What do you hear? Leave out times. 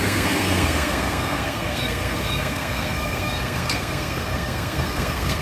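Otokar Kent C 18 articulated city bus's diesel engine running as it pulls away from a stop and drives off, with steady street traffic noise around it.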